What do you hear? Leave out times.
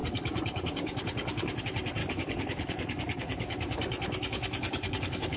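A fishing boat's engine running steadily, a loud, even drone with no change in pace.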